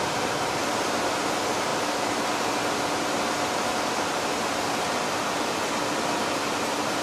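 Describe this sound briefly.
Steady rushing noise of an eel-grilling conveyor line, from its gas burners and the exhaust hoods above it, with a faint steady hum underneath.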